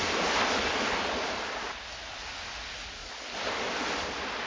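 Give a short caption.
Ocean surf: a steady hiss of waves that swells and ebbs, with about three surges washing in and drawing back.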